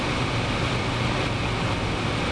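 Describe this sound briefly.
Cabin noise of a G-Power Hurricane RS BMW M5 Touring at over 300 km/h: its twin-supercharged V10 runs under a dense, steady roar of wind and road noise.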